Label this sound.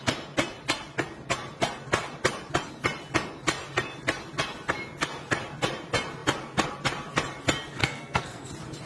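forging hammer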